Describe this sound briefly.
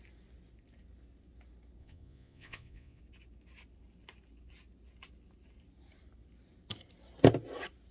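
Blood pressure cuff being wrapped around an upper arm and fastened: quiet rustling and scratchy rasping of fabric and Velcro, with scattered small clicks and taps.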